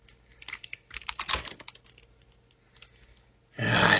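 Handling noise: faint, irregular clicks and taps, then a brief louder rustle just before the end.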